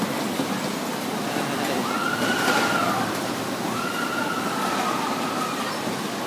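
Bumper cars running on the rink floor: a steady rolling rumble and clatter, with a knock about two and a half seconds in and two drawn-out high-pitched sounds, the second lasting about two seconds.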